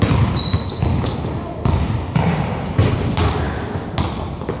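Basketball bouncing on a sports-hall floor, a string of irregular thuds about a second apart, with a short high squeak about half a second in and a murmur of voices behind.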